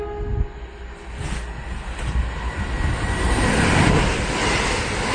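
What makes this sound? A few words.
train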